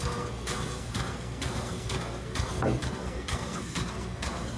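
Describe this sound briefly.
Norfolk & Western J-class 611 steam locomotive standing on a turntable.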